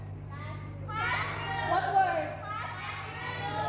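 Several children's voices calling out at once, answering a picture-card word game, over a steady low hum.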